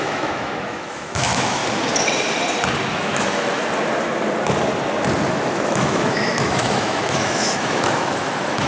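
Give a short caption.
A basketball bouncing on a gym's hard court in scattered knocks.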